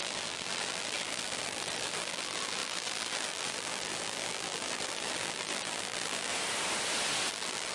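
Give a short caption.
Heavy ocean surf from a stormy sea, waves about three metres high, breaking and foaming water rushing up the beach.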